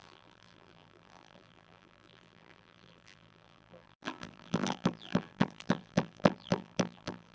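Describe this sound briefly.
Wooden pestle pounding garlic and chillies in a large wooden mortar.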